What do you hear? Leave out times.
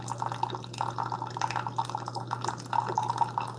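Keurig K-Supreme Plus SMART single-serve coffee maker brewing.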